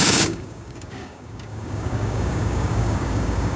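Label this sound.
impact wrench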